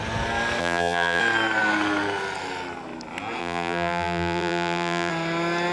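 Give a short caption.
Small methanol-nitro glow engine of a radio-controlled aerobatic model plane running in the air.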